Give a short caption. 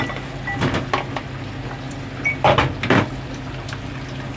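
Kitchen handling sounds: knocks and clinks of cookware and utensils over a steady low hum.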